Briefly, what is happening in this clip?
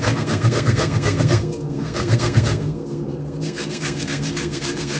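Fresh ginger being grated on a metal hand grater.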